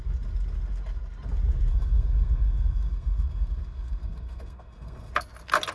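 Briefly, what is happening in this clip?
A Volkswagen Vanagon's engine running with a steady low rumble.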